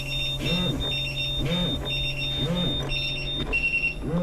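Portable carbon monoxide detectors (Tocsin3, Sensorcon and Forensics) alarming together: overlapping high-pitched beeps repeating in a steady pattern about once a second, with a low buzzing pulse at the same pace. The alarm is triggered by a high CO concentration, with the units reading around 100 ppm and more.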